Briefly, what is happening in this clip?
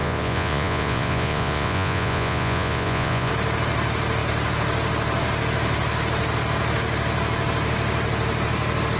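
Mobile scrap car baler's power unit running steadily as its hydraulic grapple crane swings a crushed car body, a constant low hum.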